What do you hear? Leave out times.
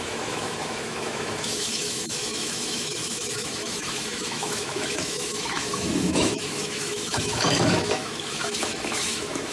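Water running from a kitchen tap into the sink, with about five sharp knocks and clatters at the sink.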